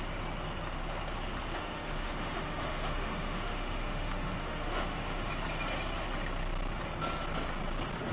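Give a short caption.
Volvo FH lorry's diesel engine running steadily at low speed, heard from inside the cab.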